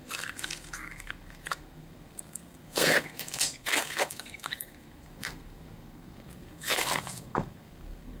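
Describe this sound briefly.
Thick slime being stretched and squeezed by hand, giving off scattered sticky pops and crackles, now and then in quick little clusters.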